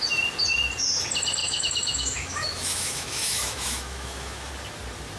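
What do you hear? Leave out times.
A small bird singing: a few short high whistled notes.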